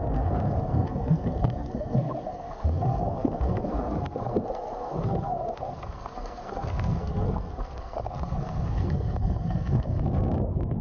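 Muffled underwater rumble and water sloshing picked up by a camera held below the sea surface while snorkeling. About ten seconds in it breaks the surface, and the sound turns to short splashes and water crackling.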